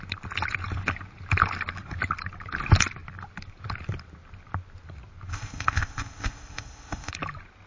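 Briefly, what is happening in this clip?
Sea water lapping and splashing against a handheld GoPro held at the surface. It comes as an irregular run of small sloshes and knocks with low thumps.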